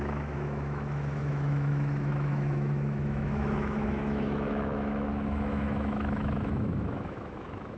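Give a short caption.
Police helicopter flying low overhead, its rotor and engine noise loud and steady with a droning hum.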